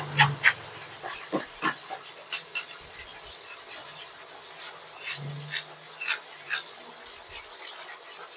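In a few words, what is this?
strainer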